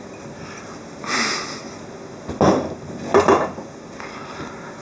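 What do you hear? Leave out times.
Bar tools being handled during flair bartending.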